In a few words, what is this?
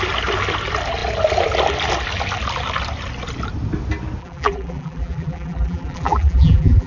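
pouring water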